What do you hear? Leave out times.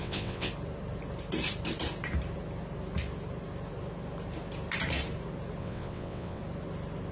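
Five short clusters of sharp clicks and taps: a carrion crow's beak and claws tapping on a wooden floor and a plastic basin as it pecks at water balloons. A faint steady hum lies underneath.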